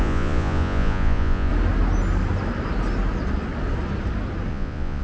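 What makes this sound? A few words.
car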